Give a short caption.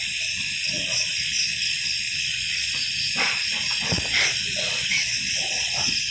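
Night insect chorus: crickets chirring steadily in several high-pitched layers, one of them pulsing rapidly.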